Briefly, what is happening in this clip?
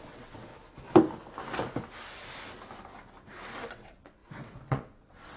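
Cardboard box being opened and unpacked: flaps scraping and rubbing, foam-packed parts in plastic bags rustling. A few sharp knocks come through it.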